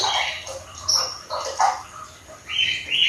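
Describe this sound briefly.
Birds chirping.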